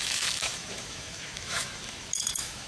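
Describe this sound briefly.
Plastic bag liner and soil rustling and crinkling in short bursts as water spinach cuttings are pushed through the holes of a plastic basket and the soil is pressed down.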